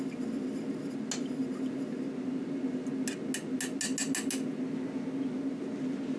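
A single light click, then about two seconds later a quick run of about eight sharp clicking taps of small hard objects, over a steady low hum.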